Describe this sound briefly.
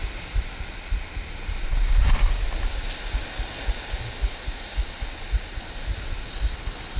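Wind buffeting the microphone over the steady wash of ocean surf breaking on rocks below.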